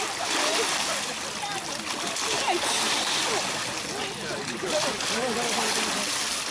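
Water splashing in an ice-hole bathing font as bathers move in and out of it, a continuous wash of splashes under people's voices.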